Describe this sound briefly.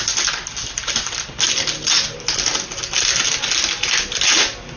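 Foil trading-card pack wrapper crinkling and tearing as it is opened by hand.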